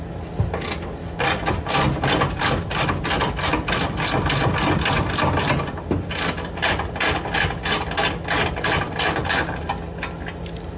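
Hand ratchet with a 10 mm socket clicking in quick runs as a bolt is loosened, starting about a second in and stopping near the end.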